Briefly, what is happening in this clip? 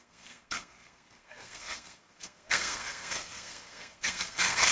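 Rakes scraping and dragging through sand in many short, irregular strokes that overlap.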